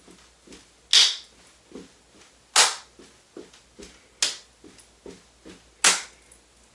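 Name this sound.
hand clapping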